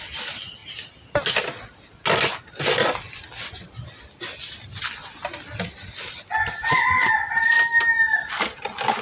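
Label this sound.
rooster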